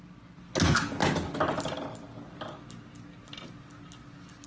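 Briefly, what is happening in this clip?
Knocks and clatter of a homemade Rube Goldberg machine's small parts falling and hitting each other.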